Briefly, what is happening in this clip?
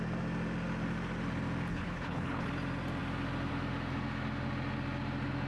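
RK compact tractor's diesel engine running steadily.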